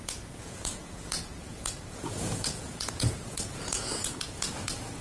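A loaded paintbrush tapped sharply against a second brush held across it, a dozen or so separate clicks, flicking spatters of watercolour paint onto the paper. The taps come about two a second at first, then faster in the second half.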